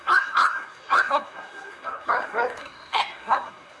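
Dogs barking and yelping: about eight short, sharp barks, the loudest three in the first second and a half, the rest spaced out toward the end.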